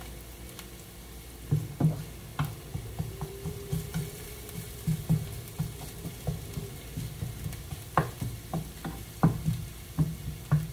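Garlic sizzling in olive oil in a frying pan as it fries toward golden brown, with a utensil stirring and knocking against the pan in irregular strokes from about one and a half seconds in.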